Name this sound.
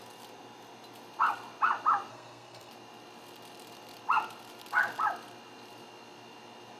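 dog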